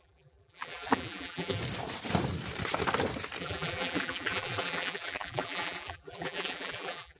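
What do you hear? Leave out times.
Plastic trash bags and chip bags crinkling and rustling as they are handled and shifted by hand, with irregular crackles.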